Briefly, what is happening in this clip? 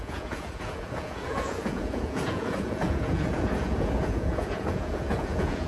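White Pass & Yukon Route narrow-gauge passenger train running along the track, heard from aboard a car: a steady rumble of wheels on rail with repeated clickety-clack over the rail joints.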